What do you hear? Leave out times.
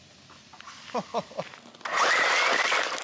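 RLAARLO 1/14 brushless 4WD buggy racing past on loose dirt and gravel, its motor whining high and its tyres spraying dirt. There are two passes.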